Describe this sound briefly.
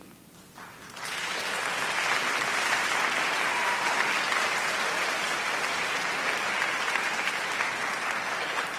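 Audience applauding in a hall after a band piece ends.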